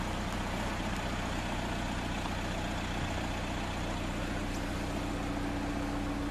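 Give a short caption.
A motor vehicle engine running steadily over a constant rushing noise.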